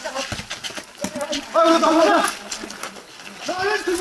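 A spectator's loud laugh: one held, pitched vocal call of about half a second, a little under two seconds in, with a few dull thumps before it and another voice starting up near the end.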